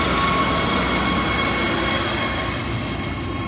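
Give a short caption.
Rescue helicopter flying low overhead: rotor noise with a steady turbine whine.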